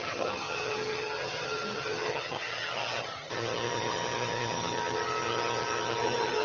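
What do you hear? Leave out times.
Electric orbital sander running against a plastic scooter fairing panel: a steady motor hum whose pitch wavers slightly as it is pressed into the work.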